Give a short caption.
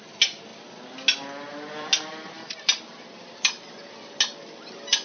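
Hand tool clinking against the steel wheel nuts and rim of a tractor wheel.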